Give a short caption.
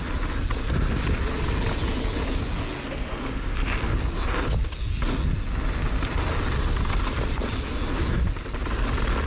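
Mountain bike rolling fast down a dirt flow trail: tyre and trail rumble mixed with wind buffeting the microphone, a steady loud noise with no clear tones and a few short dips.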